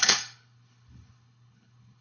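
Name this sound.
frying pan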